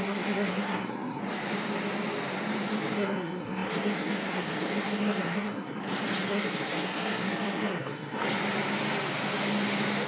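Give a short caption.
Spray guns of an automatic door-painting machine hissing as they spray.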